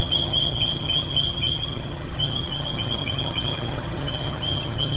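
Bald eagle calling: a rapid series of high, thin chirping whistles, about four a second, in two runs with a short break about two seconds in.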